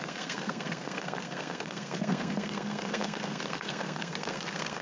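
Steady rain, with many sharp ticks of drops striking close by, such as on an umbrella canopy. A few soft knocks come about two seconds in.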